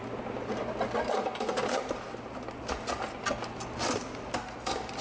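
Alpine single-DIN car stereo deck sliding into its metal mounting sleeve in a dash kit: metal scraping with a string of sharp clicks and knocks, more of them in the second half.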